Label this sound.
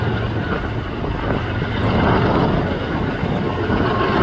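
train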